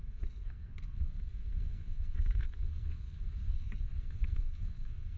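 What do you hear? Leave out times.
Electric mountain bike ride on a rough trail: wind rumbling on the camera microphone, with frequent short rattles and clicks from the bike and tyres over the ground.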